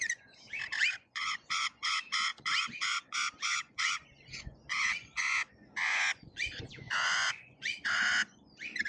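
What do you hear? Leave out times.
Rainbow lorikeets screeching and chattering in quick runs of short, harsh calls, one after another with only brief pauses.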